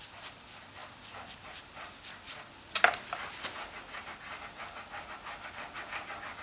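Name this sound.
threaded nut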